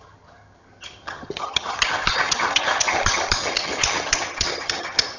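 Small audience applauding, starting about a second in and fading out at the end, with a few loud single claps standing out from the rest.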